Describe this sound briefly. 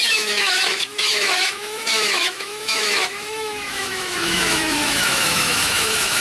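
Power-tool sanding discs grinding hardwood.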